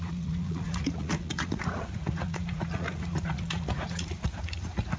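Horse's hooves clopping in an irregular series of sharp knocks, over a steady low hum.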